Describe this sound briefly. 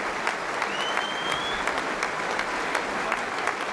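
Audience applauding.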